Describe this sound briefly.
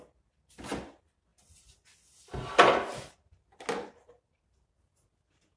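White MDF cabinet panels being handled and fitted together: a series of separate wooden knocks and scrapes.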